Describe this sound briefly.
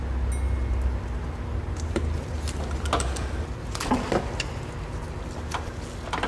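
Wire cutters and strippers clicking and snipping at a wiring-harness wire: scattered sharp clicks and snaps with handling rustle between them, while a melted section of the coolant temperature sensor wire is cut out and shortened for repair.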